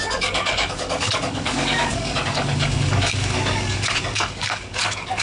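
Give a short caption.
Kitchen knife slicing cabbage on a wooden cutting board: irregular sharp strokes.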